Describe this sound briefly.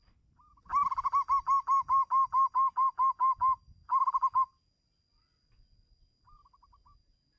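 Zebra dove singing: about five bouts of rapid, staccato cooing notes.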